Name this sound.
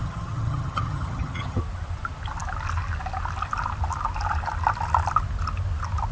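pouring liquid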